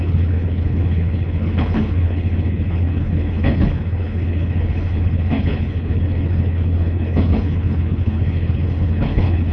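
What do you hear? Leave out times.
Inside a KiHa 40 diesel railcar under way: the steady low drone of its diesel engine.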